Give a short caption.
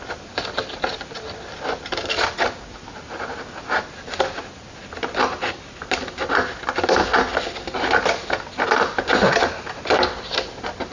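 Cardstock being handled, positioned and pressed down by hand on a cutting mat: irregular rustling, scratching and light taps.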